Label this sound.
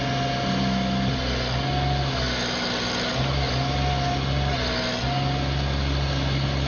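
engine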